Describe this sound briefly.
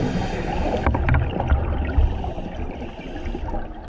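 Scuba diver breathing through a regulator underwater.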